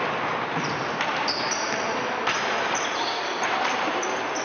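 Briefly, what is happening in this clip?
Basketball being dribbled on a hardwood gym floor, with repeated knocks of the ball and short high squeaks of sneakers, over a steady murmur of voices echoing in a large hall.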